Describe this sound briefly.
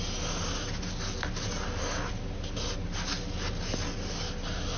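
Soft scratchy rustle of yarn being wound by hand around a baseball, with three short clicks spread through it.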